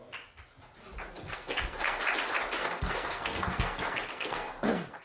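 Audience applauding. The clapping builds about half a second in, holds for about four seconds, then dies away and drops out abruptly near the end.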